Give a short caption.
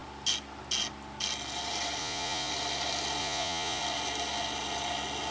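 Wet sharpening system's motor humming steadily while a scissor blade, clamped in a scissor jig, is ground against the turning sharpening stone.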